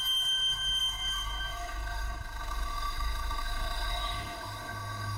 Sound effects > Other
Bowing metal newspaper holder with cello bow 1
Bowing the newspaper holder outside our apartment door. It's very resonant and creepy.
atmospheric, bow, eerie, effect, fx, horror, metal, scary